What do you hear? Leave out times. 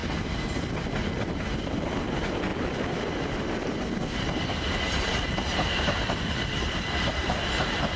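London Overground Class 378 Electrostar electric multiple unit arriving, its wheels rumbling steadily on the rails.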